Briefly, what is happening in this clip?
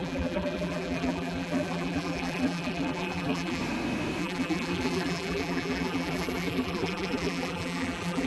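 Seoul Subway Line 7 train in the station's tunnel.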